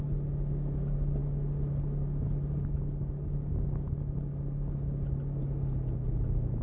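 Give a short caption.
Polaris RZR side-by-side's engine running steadily under way on a gravel road.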